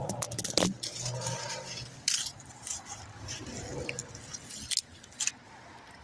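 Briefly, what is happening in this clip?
Handling noise from a phone being moved about in the hand: rubbing and scattered sharp knocks and clatters.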